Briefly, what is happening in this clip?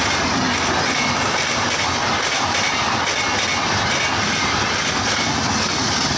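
LHB passenger coaches of an express train passing close at high speed.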